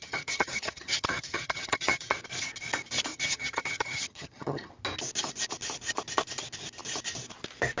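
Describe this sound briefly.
Hand sanding of a steel spoon-carving blade (scorp) clamped in a vise with 600-grit sandpaper: quick back-and-forth strokes of abrasive on steel, a gritty rasping, in spells broken by a few short pauses.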